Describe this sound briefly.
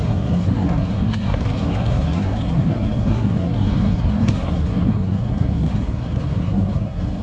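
Tractor-drawn TIM three-row beet harvester working while lifting beet: a steady engine drone with continuous clattering and rattling from the machine.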